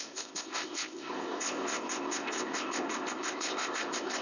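A wire brush scrubbing a fresh weld on a steel-tube frame, in quick regular strokes, about five or six a second, that grow stronger after the first second and a half.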